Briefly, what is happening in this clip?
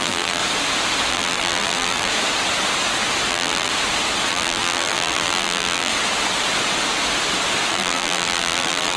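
Small waterfalls cascading over boulders into a rocky stream: a steady, even rush of falling and splashing water.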